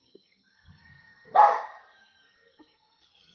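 A puppy gives one short, loud bark about one and a half seconds in.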